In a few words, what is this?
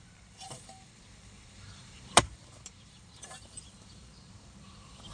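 hoe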